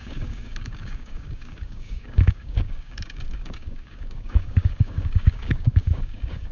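Mountain bike riding fast down a rocky, rooty forest trail: wind rush on the microphone with a run of knocks and rattles as the tyres and frame hit rocks and roots, the knocks coming thickest about two and a half seconds in and through the second half.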